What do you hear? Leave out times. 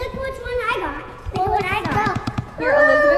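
Young children's high-pitched voices chattering and calling out, without clear words.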